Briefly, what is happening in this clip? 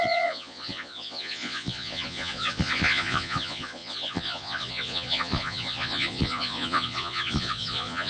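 A flock of chickens and chicks feeding on scattered feed, clucking and peeping over one another, with scattered light taps.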